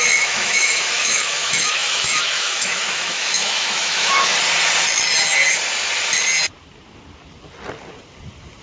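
Harsh, continuous scraping and rubbing on a freshly welded steel workpiece, as when the slag and spatter are scrubbed off with a wire brush. It cuts off abruptly about six seconds in, leaving a faint background with a single light knock near the end.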